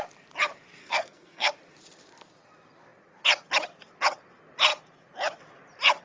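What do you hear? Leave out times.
French bulldog barking repeatedly at a cat.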